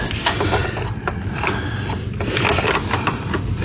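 Metal hand tools clicking and clinking as a wrench and socket are worked onto a bolt in a cramped engine bay: a few sharp, irregular clicks, with a quick cluster a little before three seconds in.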